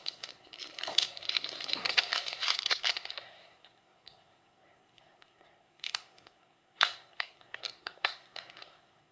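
A twist-wrapped sweet's wrapper crinkles as it is unwrapped by hand, densely for about three and a half seconds. After a pause come a few scattered crinkles and small clicks.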